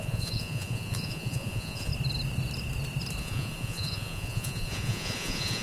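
Crickets chirping quietly: a steady high trill with short groups of three or four chirps repeating above it. A single sharp click comes about half a second in.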